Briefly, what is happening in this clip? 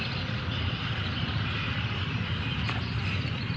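Steady outdoor background noise: a low rumble with a faint high hiss above it, no distinct events.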